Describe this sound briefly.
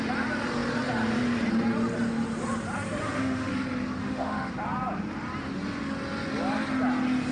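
Street stock race cars running around a dirt oval, engines droning steadily and swelling louder as the pack passes close, with voices mixed in.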